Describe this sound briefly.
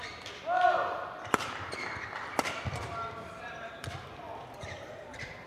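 Badminton rally.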